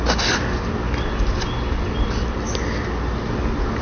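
Old putty knife scraping and stirring two-part JB Weld epoxy on a scrap of cardboard, a few strokes near the start, then quieter. A few faint high chirps and a low steady hum sit underneath.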